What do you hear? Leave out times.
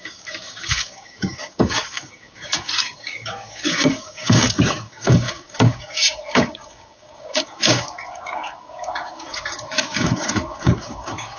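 A person moving about on foot.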